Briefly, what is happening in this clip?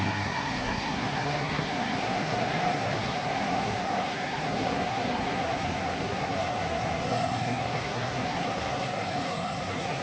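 Tuned Audi A5 3.0 TDI V6 diesel with a Milltek exhaust running hard under load.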